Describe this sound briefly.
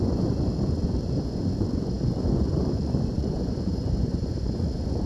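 Low, uneven rumble of road traffic heard from a car waiting in traffic, with wind buffeting the microphone.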